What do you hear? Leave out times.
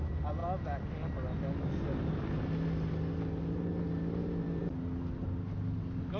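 A vehicle's engine running steadily as it drives slowly across a desert dirt lot, with voices in the background.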